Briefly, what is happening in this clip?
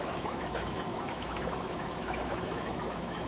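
Pool water sloshing and trickling with small splashes as a swimmer moves through an above-ground pool and surfaces, a steady watery wash without any big splash.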